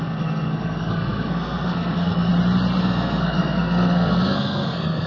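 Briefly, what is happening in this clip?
Tata Cummins diesel engine of a Tata 715 TC 4x4 army truck running under load off-road, its pitch rising and falling as the revs change.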